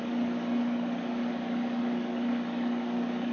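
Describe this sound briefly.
Cincinnati Milacron 220-8 centerless grinder running with its wheels turning.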